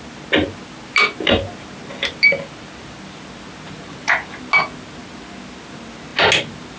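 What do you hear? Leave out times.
Silicone spatula stirring and pressing crumbly oat-flour cookie dough in a glass bowl, with soft crunching and scraping.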